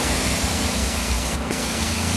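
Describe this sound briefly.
Carpet steam-cleaning (hot-water extraction) wand working across carpet, the machine's spray and vacuum running with a steady hiss over a constant hum.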